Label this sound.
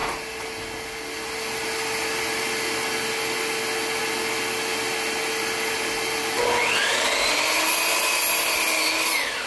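miter saw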